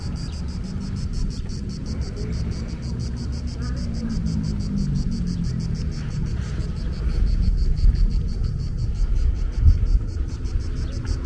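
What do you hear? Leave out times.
Insects chirping in a steady, fast-pulsing chorus, over a low rumble that swells now and then.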